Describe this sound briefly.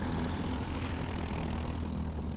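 Racing kart engine running hard, heard from on board the kart.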